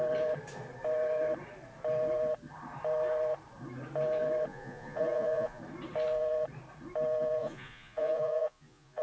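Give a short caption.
Telephone busy signal.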